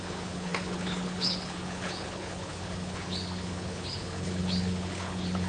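A small bird calling repeatedly, about eight short high chirps that drop in pitch, spaced a little over half a second apart, over a faint steady low hum.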